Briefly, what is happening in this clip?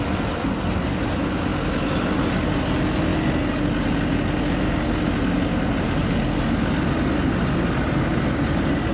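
Truck engine running steadily under load as the truck climbs a rough, rocky dirt track, heard from on top of the cab.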